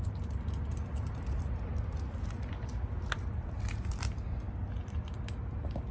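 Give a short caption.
Low steady rumble with many small scattered clicks and crackles from a handheld camera being moved about; no organ notes sound.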